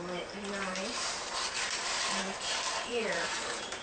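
A person humming softly in a few short held notes, with faint rustling of parchment paper being handled while dough is rolled up in it.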